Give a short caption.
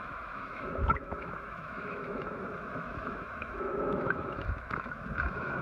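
Muffled underwater sound picked up by a camera held below the surface.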